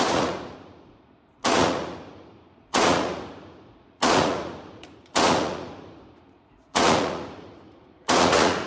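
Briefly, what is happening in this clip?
9mm pistol fired shot by shot at an indoor range.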